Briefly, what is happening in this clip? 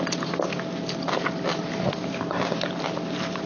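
Close-up wet eating sounds of sauced oysters bitten off bamboo skewers.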